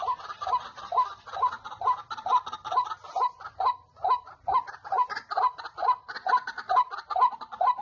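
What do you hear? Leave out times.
White-breasted waterhen (ruak-ruak) calling.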